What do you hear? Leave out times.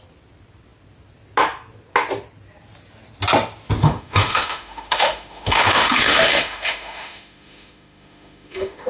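Cream being poured and emptied from small plastic cups into a stainless steel stand-mixer bowl, with the cups knocked and handled.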